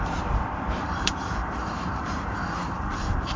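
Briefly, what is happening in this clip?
Light scrapes and scattered clicks of a hand spinning a new oil filter onto the engine by hand and brushing against the plastic splash shield, over a steady background hum.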